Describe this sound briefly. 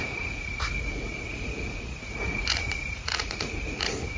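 A steady high-pitched insect trill at one pitch, broken only briefly a couple of times.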